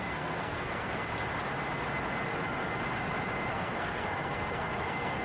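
Airbus A320's twin IAE V2500 turbofan engines at takeoff thrust during the takeoff roll: a steady rumble with a thin high whine, slowly growing louder as the jet draws nearer.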